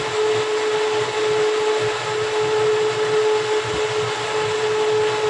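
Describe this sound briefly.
Steady hum of a running machine, with a constant mid-pitched whine over a rushing noise that does not change.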